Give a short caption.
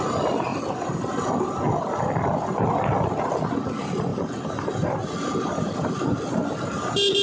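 Riding along a road: a vehicle engine and road noise run throughout.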